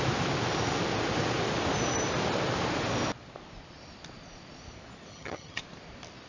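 Loud, steady rushing of running water, which cuts off abruptly about three seconds in. Quiet forest ambience with a few faint clicks follows.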